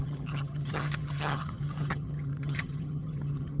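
Footsteps scuffing on rock, a few short crunches about a second apart, over a steady low hum.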